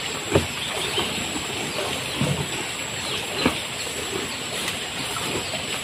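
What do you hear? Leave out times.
Cows feeding on cut grass leaves in a wooden trough, heard faintly: soft rustling and a few short crunches and knocks as they pull at and chew the leaves, over a steady high hiss. A chicken clucks faintly now and then.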